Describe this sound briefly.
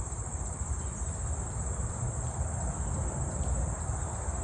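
Steady, high-pitched chorus of insects, unbroken throughout, over a low rumble.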